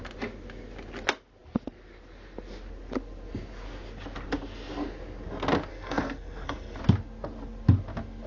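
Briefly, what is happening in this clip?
Argos Value dehumidifier running with a steady low hum, under irregular clicks and knocks.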